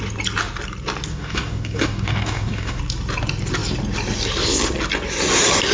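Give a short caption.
Eating sounds at a meal table: spoons and chopsticks clinking against bowls and dishes.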